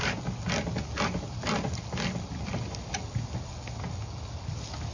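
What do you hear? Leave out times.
Hand-crank can opener cutting around a can lid.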